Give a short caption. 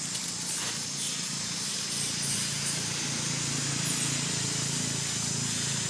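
Outdoor ambience dominated by a steady high-pitched drone of insects over a low steady hum.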